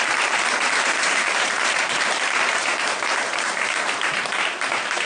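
Audience applauding, a dense steady clapping that thins a little toward the end, with one sharp knock at the very end.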